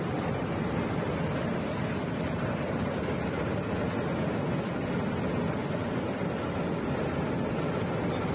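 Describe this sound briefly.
Malkit 997 combine harvester running steadily at close range, its engine and header cutting and feeding dry crop stalks in an even, continuous mechanical noise with a constant high whine over it.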